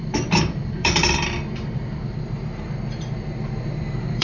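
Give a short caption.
Scattered clinks and knocks of a spoon and plate against a stainless steel pot as dry ingredients are tipped into water, over a steady low hum.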